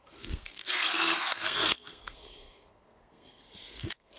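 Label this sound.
power drill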